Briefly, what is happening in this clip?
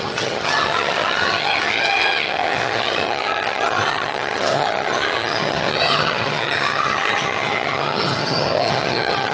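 Basketball game sounds in a large gym: many spectators' and players' voices calling and chattering, echoing in the hall, with a basketball bouncing on the hardwood court.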